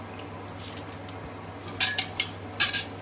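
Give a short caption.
Stainless steel bowl and colander clinking, with bangles jingling against the metal, as handfuls of rice are scooped from one bowl into the other: a few short clusters of clinks.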